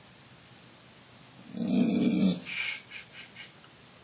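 A dog's low growl, lasting under a second about halfway through, followed by a short breathy puff.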